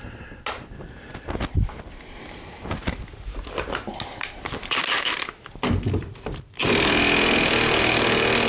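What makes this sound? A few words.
power tool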